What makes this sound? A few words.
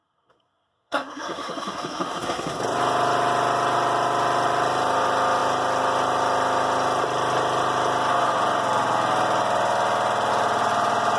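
mower engine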